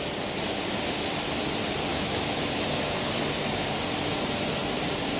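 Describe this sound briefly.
Plastic film washing and recycling line running: a loud, steady rushing noise of machinery and water.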